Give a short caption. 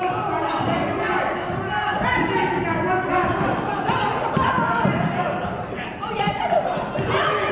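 Live youth basketball game in a gymnasium: a ball bouncing on the court amid many voices shouting and talking.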